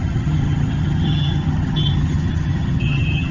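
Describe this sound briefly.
Dense road traffic: a steady low rumble of engines, with short vehicle horn toots again and again, a couple of times several in quick succession.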